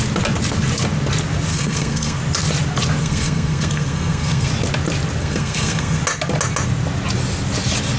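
Black plastic potato masher pressing kidney beans in a stainless steel bowl, knocking against the bowl in scattered sharp clicks, three in quick succession about six seconds in, over a steady low hum.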